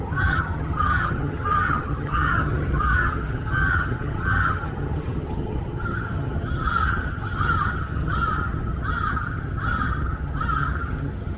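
A crow cawing in two runs of about seven caws each, roughly a caw and a half per second, with a short break between the runs. A steady low rumble of street noise runs beneath.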